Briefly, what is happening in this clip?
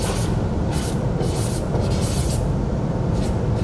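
A marker signing a poster.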